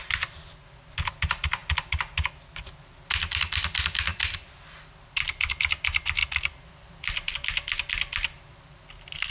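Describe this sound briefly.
Vintage Cherry MX Blue clicky switches on an HMC C386SX mechanical keyboard with original Cherry double-shot keycaps, typed in short bursts of rapid clicking keystrokes with brief pauses between.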